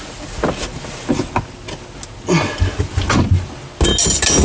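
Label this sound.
ratchet wrench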